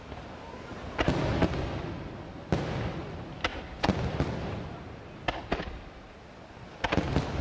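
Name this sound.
fireworks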